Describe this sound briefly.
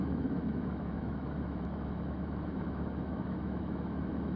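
The Rotax 912 flat-four engine and propeller of a Zenith STOL CH 701 light aircraft running at low taxi power, a steady drone that changes little in level.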